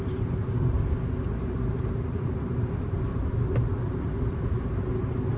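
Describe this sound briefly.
Steady low rumble of a car driving, tyre and engine noise.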